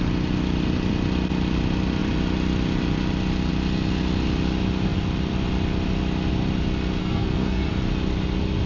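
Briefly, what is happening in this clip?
Honda CA77 Dream's 305cc four-stroke twin-cylinder engine running steadily while the motorcycle cruises down the road, its engine note holding an even pitch, with wind rumble on the microphone.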